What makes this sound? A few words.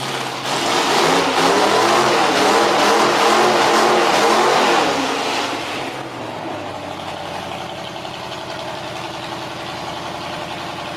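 car engine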